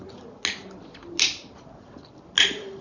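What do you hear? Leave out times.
Wet licking and lip-smacking on a stainless steel plate as it is licked clean.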